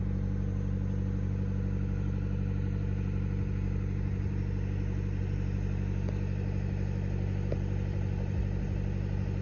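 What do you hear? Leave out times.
A tugboat's diesel engine running steadily while underway: an even, low drone that holds unchanged throughout.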